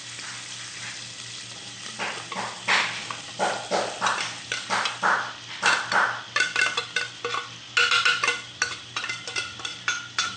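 Tuna and its oil sizzling gently in a pot over sautéed onion and garlic. From about two and a half seconds in, a silicone spatula stirs and breaks up the tuna in repeated strokes, scraping and knocking against the pot, with the strokes coming faster and clickier from about halfway.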